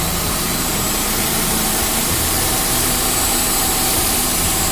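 Freshly rebuilt Toyota 3S-FE 2.0-litre four-cylinder engine idling steadily. It is on its first run-in after the rebuild, left running to loosen up.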